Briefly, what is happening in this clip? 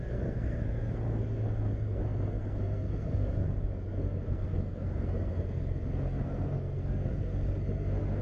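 BMW R 1200 R's boxer twin engine running steadily while the motorcycle is ridden, mixed with wind noise on the onboard microphone.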